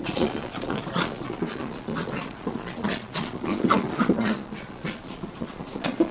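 Two puppies play-fighting: panting with a busy run of short, irregular dog noises and scuffles.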